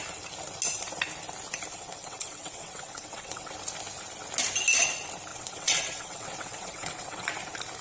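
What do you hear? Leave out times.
Sharp clicks and taps of a utensil against a small bowl and the pot rim as minced aromatics are scraped into a pot, scattered in little clusters. Under them, the faint steady bubbling of a braise at a low simmer.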